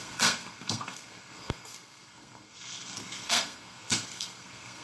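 Garlic cloves being crushed with the flat of a kitchen knife on a wooden cutting board: a handful of sharp knocks, the loudest about half a second in and again about three and a half seconds in.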